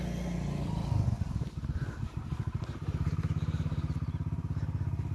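Motorcycle engine running at low speed, a low putter that turns uneven about half a second in and then settles into a quick, even beat.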